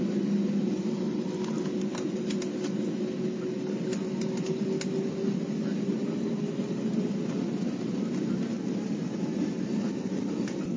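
Passenger aircraft engines and cabin noise heard from inside the cabin as the plane rolls along the runway: a steady hum with a low drone and a few scattered clicks. Near the end the engine pitch starts to rise and the noise grows louder.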